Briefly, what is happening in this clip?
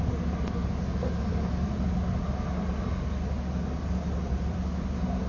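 Steady low rumble on an outdoor wildlife camera's microphone, even in level throughout.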